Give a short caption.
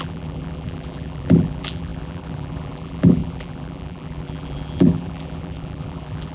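A lacrosse ball thudding in a steady rhythm during a solo stick drill.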